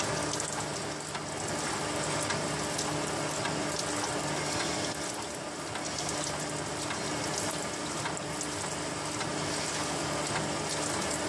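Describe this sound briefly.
Bevel gear generating machine running steadily as it cuts the teeth of a large straight bevel gear: a continuous metallic clatter from the tool slides over a steady machine hum.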